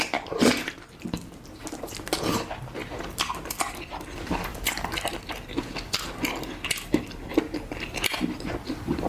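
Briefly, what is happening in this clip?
Eating by hand: wet chewing, lip-smacking and sucking on pieces of meat and fufu dipped in slimy ogbono soup, a dense run of small wet clicks.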